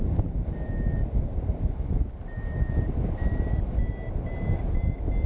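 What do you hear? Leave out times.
Paragliding variometer beeping.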